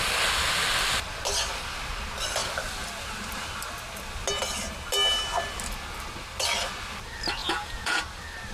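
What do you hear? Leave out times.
Cabbage, potato and pea curry sizzling in a metal pan.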